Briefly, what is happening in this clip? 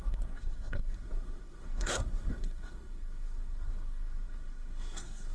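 Car driving slowly on a rough, narrow lane, heard from inside: a low rumble of engine and tyres with a dense rattle of small clicks.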